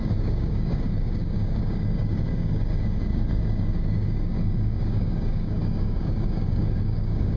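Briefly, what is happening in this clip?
Helicopter engine and rotor heard from inside the cabin in flight: a steady, loud, low drone, with a faint thin high whine over it.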